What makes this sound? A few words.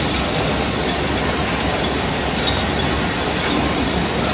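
factory machinery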